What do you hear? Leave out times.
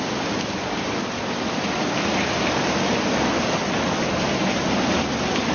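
Heavy rain pouring down onto a paved patio in a thunderstorm: a steady, dense hiss of rain on hard surfaces.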